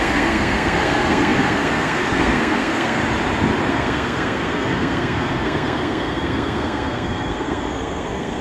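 Cologne Stadtbahn light-rail trains moving through an underground station: a steady rumble of wheels on rail, echoing off the station walls, easing slightly toward the end.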